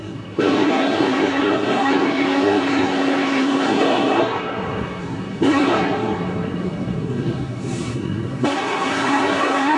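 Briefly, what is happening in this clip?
Air horn of an Arkansas & Missouri EMD SD70ACe diesel locomotive sounding several loud blasts for a grade crossing as it approaches.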